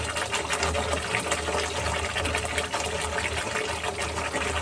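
Curry gravy boiling in a kadhai: a steady crackle of bubbling and spitting, over a low hum.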